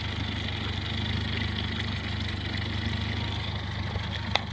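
Boat engine idling with a steady low hum, and one sharp click near the end.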